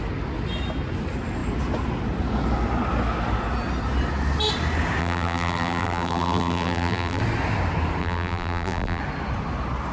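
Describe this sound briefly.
Street traffic: a steady low rumble of road noise.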